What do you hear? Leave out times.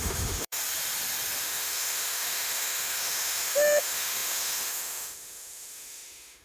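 Welsh Highland Railway Beyer-Garratt steam locomotive standing in the station, hissing steam.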